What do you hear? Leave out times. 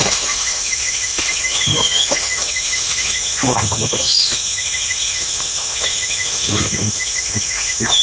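Steady high-pitched insect chorus, with a few short bird chirps and scattered knocks over it.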